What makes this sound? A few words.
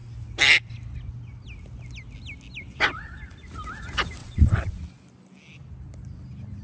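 cockatoo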